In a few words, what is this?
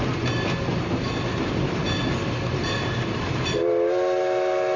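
steam locomotive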